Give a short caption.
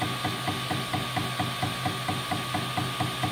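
Ender 3 Pro extruder stepper motor skipping steps.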